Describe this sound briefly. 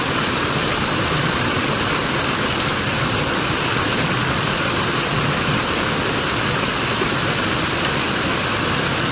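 A steady, unchanging engine-like running noise with a faint high whine.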